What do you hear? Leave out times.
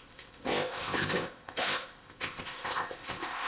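Camera-kit packaging being handled: a string of short rustles and scrapes as box and wrapping are moved.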